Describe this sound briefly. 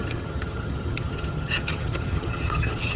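Small carving gouge taking a light paring cut in basswood: a few faint ticks and clicks.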